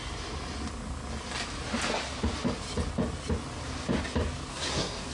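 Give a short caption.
Light wooden knocks and taps as a glued wooden stool seat is set onto its post and handled: a string of short knocks.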